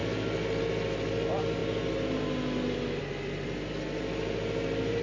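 Arbos 3055 tractor's diesel engine running steadily under load, heard from inside the cab, while it pulls a disc harrow through wet soil.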